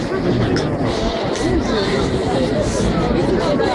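Crowd of spectators chattering: many overlapping voices with no clear words, steady throughout.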